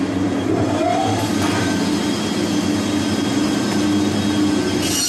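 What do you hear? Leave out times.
Bizerba meat band saw running as mutton is pushed through the blade, with a steady machine hum.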